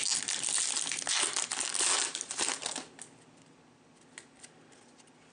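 Foil wrapper of a 2017 Topps baseball card pack being torn open and crinkled by hand for about three seconds. After that it goes nearly quiet, with a few light ticks as the cards are handled.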